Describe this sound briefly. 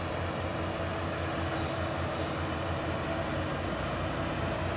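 A tugboat's diesel engine running steadily: a low drone with a few held tones over a rumble.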